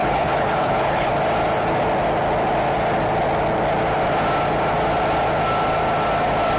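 Grillo Climber mower-mulcher's engine running steadily under load while its blades cut through tall dry grass and weeds. The sound is loud and even throughout, with a faint steady whine above the engine noise.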